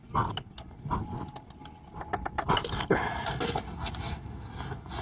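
Light metallic clinks and clatter as steel hose pliers and an aluminium oil cooler coolant pipe assembly are handled and set down on a concrete floor. The sharpest, loudest clinks come in a cluster about three seconds in.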